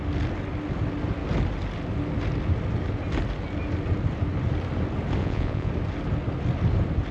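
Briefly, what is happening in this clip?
Wind buffeting the microphone of a moving bicycle: a steady, low rumble that doesn't let up.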